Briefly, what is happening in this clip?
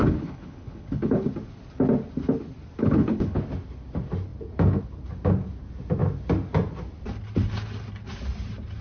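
Plastic refrigerator trays and drawers being scrubbed with a sponge and wiped by hand.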